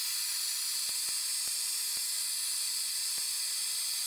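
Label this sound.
vacuum brake bleeder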